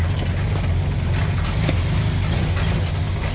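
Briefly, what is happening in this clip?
Air-cooled flat-four engine of a vintage split-window VW bus running steadily as the bus drives.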